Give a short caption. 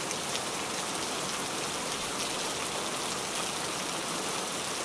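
Steady rain falling, from a rain-and-thunder ambience track.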